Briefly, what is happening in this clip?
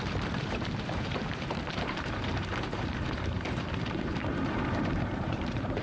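Deep-sea hydrothermal vent ambience.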